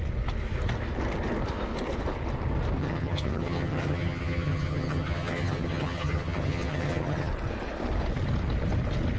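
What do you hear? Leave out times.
Steady wind rush on the microphone of a mountain bike being ridden along a trail, with scattered clicks and knocks from the bike over rough ground.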